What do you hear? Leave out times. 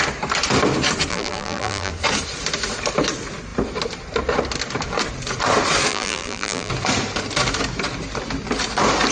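Plastic treadmill display housing being handled and shifted: irregular knocks and clicks over low rustling.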